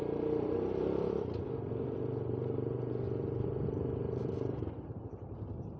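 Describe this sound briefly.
Motorcycle engine heard from the saddle: idling with an even pulsing beat.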